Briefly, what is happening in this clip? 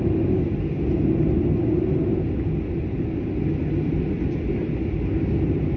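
Steady rumble and hum of a Boeing 737 MAX 9's CFM LEAP-1B jet engines at taxi power, heard inside the cabin as the airliner rolls along the taxiway.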